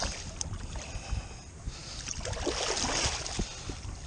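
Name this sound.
fish splashing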